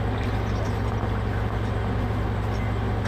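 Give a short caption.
A steady low hum, unchanging in level, with no speech over it.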